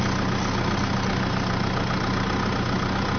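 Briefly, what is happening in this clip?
An engine running steadily at idle.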